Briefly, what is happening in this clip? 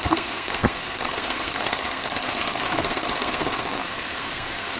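Paintball markers firing a fast, even stream of shots.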